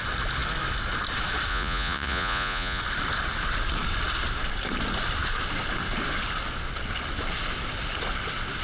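Water rushing and splashing steadily past the hulls of a Hobie 16 catamaran under sail, over a low wind rumble.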